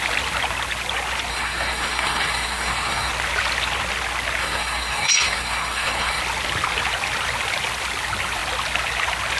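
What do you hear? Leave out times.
Shallow stream running steadily over a stony bed.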